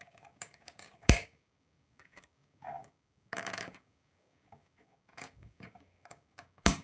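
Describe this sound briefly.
Plastic K'nex rods and connectors clicking together and being set down on a wooden table: irregular sharp clicks and clacks with pauses between them, a few louder snaps among them.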